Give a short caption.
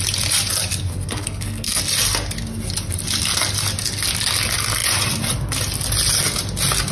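Plastic chocolate-bar wrapper crinkling and tearing as a bar is unwrapped, in irregular rustling crackles.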